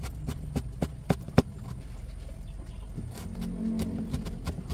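Kitchen knife slicing carrots on a cutting board: a run of uneven sharp taps, a few a second, the loudest about one and a half seconds in.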